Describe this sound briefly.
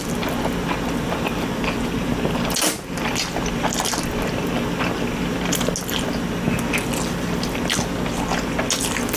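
Close-miked chewing of big mouthfuls of spicy cold noodles (jaengban-guksu, noodles the eater calls tough and chewy), with scattered sharp mouth and chopstick clicks.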